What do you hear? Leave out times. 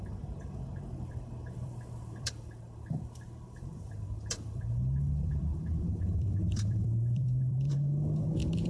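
Nissan Fuga 350GT's 3.5-litre V6, through a one-off quad-tip exhaust, heard from inside the cabin: idling.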